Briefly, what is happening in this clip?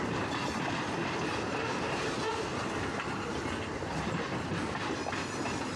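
Freight train of tank cars and covered hoppers rolling past, its wheels clacking over the rail joints under a steady rumble.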